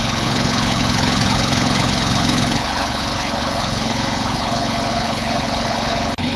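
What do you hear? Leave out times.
Small engine of an MS-TL116 mini loader running steadily.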